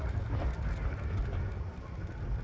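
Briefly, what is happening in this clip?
Wind rushing over the microphone and the low rumble of an electric scooter's small wheels rolling over asphalt.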